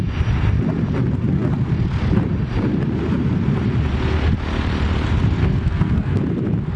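Low, steady rumble of a Raytheon Hawker 800 business jet's twin TFE731 turbofan engines as it taxis, mixed with wind buffeting the microphone.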